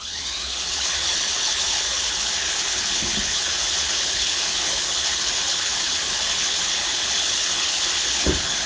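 Cordless drill spinning up over about a second, then running steadily at high speed as it bores a corner hole through the boat deck to start a square cutout, and cutting off just before the end. A couple of low knocks come shortly before it stops.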